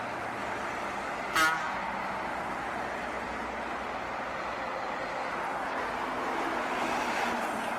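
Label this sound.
truck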